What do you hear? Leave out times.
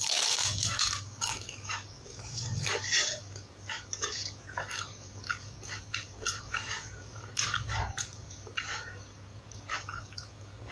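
Crunching and chewing as a person bites into and eats a large kerupuk, an Indonesian fried cracker, in many short crisp cracks.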